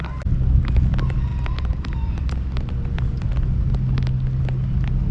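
Pouring rain, with many sharp drops ticking close by over a steady hiss, and a steady low hum underneath that swells about half a second in.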